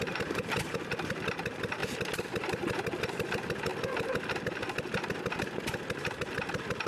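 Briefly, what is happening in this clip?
Several antique single-cylinder stationary engines with heavy flywheels running together, a steady overlapping beat of exhaust strokes.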